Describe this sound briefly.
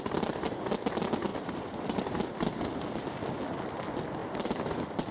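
Fireworks and firecrackers going off in a dense, continuous barrage: many overlapping bangs and crackles with no pause.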